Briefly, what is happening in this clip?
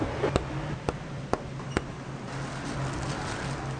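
Scattered soft knocks and taps of dough being pressed and set down on a steel worktable and metal trays, over a steady low kitchen hum.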